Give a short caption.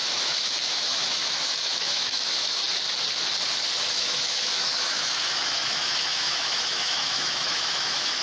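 Heavy downpour mixed with hail: a dense, steady hiss of rain and hailstones pelting the ground and nearby surfaces.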